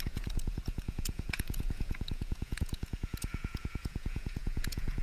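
Skis gliding over snow, heard as a rapid, even low fluttering of about ten beats a second with scattered faint clicks and scrapes.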